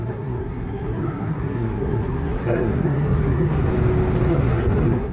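A steady rushing background noise with a faint steady hum in it, fading away shortly before the end.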